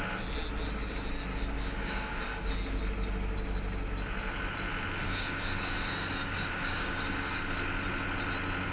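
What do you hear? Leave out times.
Motor vehicle driving on a highway.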